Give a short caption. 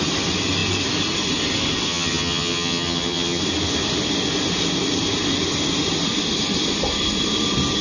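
Large sawmill band saw running and cutting through timber: a steady hiss with a thin, high, steady whine.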